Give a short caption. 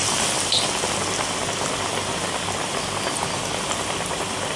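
Batter-coated bread pakoras deep-frying in hot oil in a kadai.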